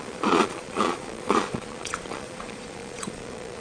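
A person chewing a mouthful of Domino sandwich biscuit with a Turkish pepper (salmiak) filling: four soft, faint chews about half a second apart, then only small faint mouth sounds.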